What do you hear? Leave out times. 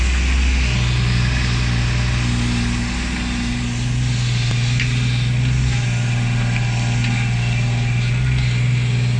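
Kubota mini excavator's diesel engine running under hydraulic load while it digs and swings soil into a truck bed, its note rising and falling with the work.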